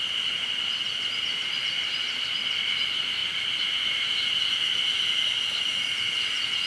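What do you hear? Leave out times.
Steady chorus of singing insects in a forest: a continuous high-pitched drone that never lets up, with faint repeated chirps higher up coming and going.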